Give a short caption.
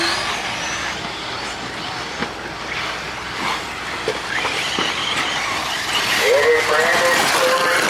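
Electric 1/8-scale RC buggy motors whining as the cars race, the pitch rising and falling again and again as they accelerate and brake, over a steady bed of track noise.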